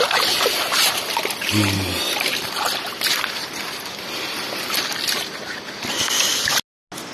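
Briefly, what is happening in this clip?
Water sloshing and splashing with small knocks and clicks, as freshly netted fish are washed by hand in cold stream water.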